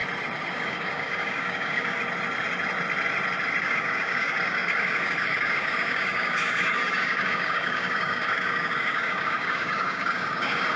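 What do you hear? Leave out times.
HO-scale model diesel locomotives running on a DCC sound layout: a steady diesel engine drone from the sound decoders as the train rolls along the track.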